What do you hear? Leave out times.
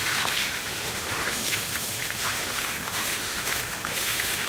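Water spraying from a garden hose watering wand onto a bed of bare soil and young plants, a steady spray throughout.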